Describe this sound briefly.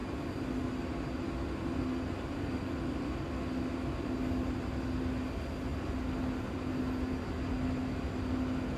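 Steady hum of an underground subway platform.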